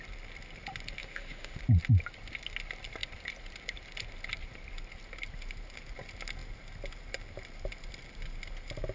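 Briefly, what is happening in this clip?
Underwater water noise.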